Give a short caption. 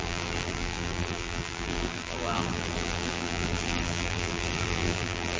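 Floodwater rushing and splashing along the side of a vehicle as it wades through a flooded street.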